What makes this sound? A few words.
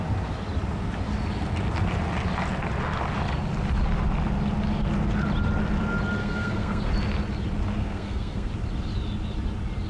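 wind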